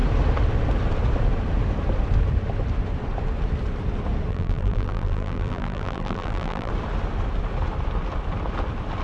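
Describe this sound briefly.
Vehicle driving on a rough sandy dirt road: a steady rumble of engine and tyres, with wind buffeting the microphone.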